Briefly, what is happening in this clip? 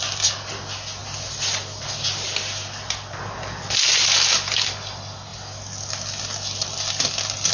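Plastic piping bags crinkling and rustling as whipped cream is squeezed out around the base of a cake.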